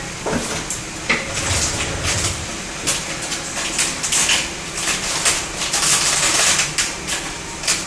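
Diced tomatillos frying with onion and garlic in oil in a pot: an irregular crackle of small pops and sizzles.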